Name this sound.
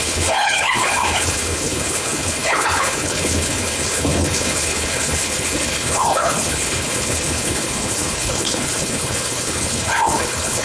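parrot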